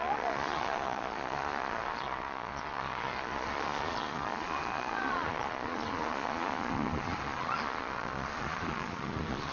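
The twin radial piston engines of a Douglas C-47 Skytrain run at takeoff power as it starts its takeoff roll, heard at a distance as a steady drone that grows heavier about six and a half seconds in. A few bird chirps sound over it.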